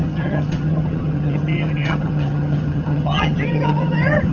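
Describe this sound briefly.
Jeep Wrangler engine revving up and down unevenly as it crawls over sandstone ledges, with voices calling in the background.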